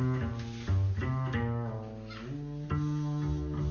haus waldfrieden, alf - Alf, private concert, Haus Waldfrieden
excerpt from private concert at a vineyard above the river moselle, part of the concert series "bitte nicht fuettern" (i. e. do not feed) in private spaces. playing: dirk raulf, sax - hartmut kracht, bass - frank köllges, drums. recorded may 27, 2007.